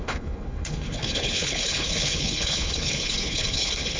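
A light click early on, then from about a second in a homemade series DC motor runs steadily under a load of six screws, turning at about 120 RPM. Its brushes rub on the spinning commutator with a steady high-pitched rasp.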